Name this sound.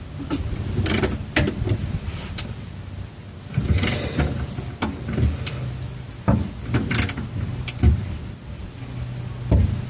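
ratchet wrench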